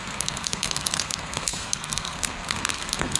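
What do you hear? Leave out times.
Dense, irregular crackling and snapping over a steady hiss.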